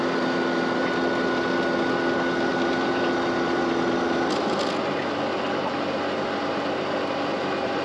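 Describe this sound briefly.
End mill cutting an aluminum bar on a CNC knee mill: a steady, loud machining noise with held tones.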